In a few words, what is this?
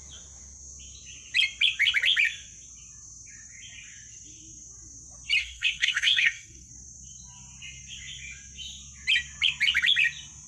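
bulbul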